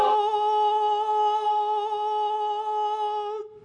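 A person humming one long steady note, with a slight waver, that cuts off shortly before the end.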